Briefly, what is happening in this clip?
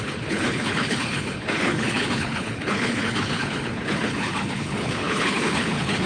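Double-stack container train of articulated well cars rolling past at close range: a steady heavy rumble with a regular clickety-clack of wheels over rail joints.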